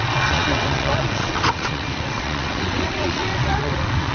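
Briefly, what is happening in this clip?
Airbus A319-112's twin CFM56 turbofans spooling up to takeoff thrust.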